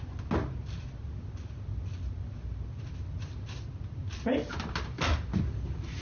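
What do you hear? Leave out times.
Handling sounds from gluing fabric flowers onto a collar with a hot glue gun.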